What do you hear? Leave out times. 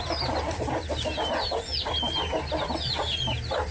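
Silkie hen clucking continually to her chicks while the chicks peep in short, high chirps.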